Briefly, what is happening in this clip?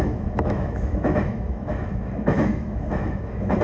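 Meitetsu electric train running along single track, heard from inside the leading car: a steady low rumble and hum, with frequent clicks of the wheels over the rail joints.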